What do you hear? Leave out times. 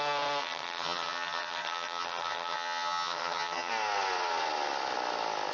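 Vintage Sears D-49 80cc two-stroke chainsaw running on a chainsaw mill, cutting through a log.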